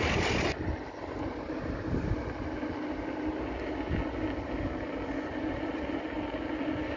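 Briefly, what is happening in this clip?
Wind noise on the microphone over the running noise of a moving vehicle.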